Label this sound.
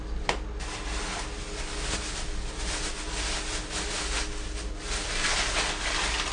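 bag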